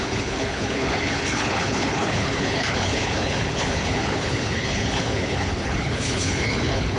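Intermodal freight train's double-stack well cars rolling past: a steady rumble of steel wheels on rail, broken by a few sharp clicks and clanks as wheels pass rail joints.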